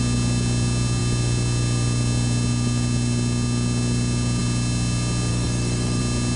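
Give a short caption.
Steady electrical hum with a few fixed overtones over faint hiss, unchanging throughout; no other sound.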